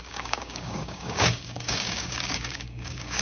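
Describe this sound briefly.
Thin sewing-pattern tissue paper crinkling and rustling in irregular spells as it is handled and smoothed down by hand.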